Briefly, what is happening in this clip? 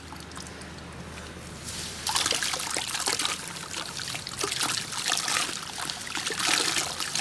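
Wet, gritty sand-cement with small stones crumbling between hands over a bucket of water, grit and water trickling and splashing back in. It comes in several long spells with short quieter pauses between them.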